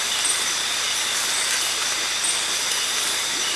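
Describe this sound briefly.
Night insect chorus in tropical rainforest.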